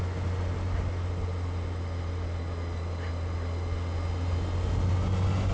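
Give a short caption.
Motorcycle engine running steadily while riding along a road.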